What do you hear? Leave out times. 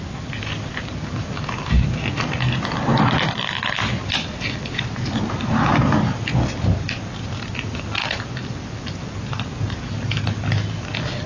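A sheet of paper crinkling and rustling as fingers fold and crease it into an origami boat.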